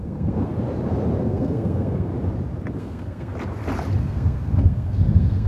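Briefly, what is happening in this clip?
Wind on the microphone, a steady low rumble, with choppy water lapping against a fishing boat's hull and a few faint clicks.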